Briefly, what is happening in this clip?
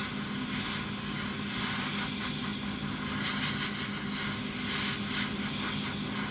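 Gravity-feed airbrush spraying black paint: a steady hiss of air, a bit loud with paper masking around the model.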